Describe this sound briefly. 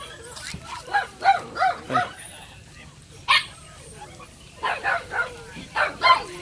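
Phu Quoc ridgeback puppy yipping and whimpering.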